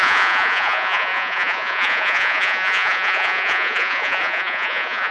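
Audience applauding, with a few voices in the crowd. The clapping is loudest at the start and slowly dies down.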